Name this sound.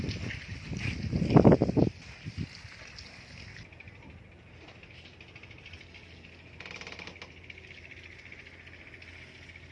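wind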